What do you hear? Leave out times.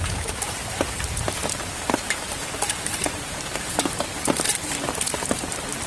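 Steady patter of rain, a dense crackle of many small drops hitting surfaces.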